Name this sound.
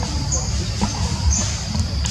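macaque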